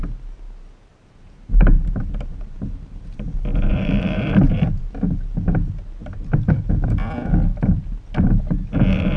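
Human-powered paddle wheel with fiberglass-covered pine blades turning, its blades slapping and churning the water in a run of splashes and knocks that starts about one and a half seconds in.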